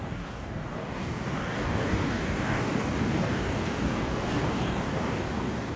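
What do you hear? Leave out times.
Ocean surf breaking and washing up a sand beach.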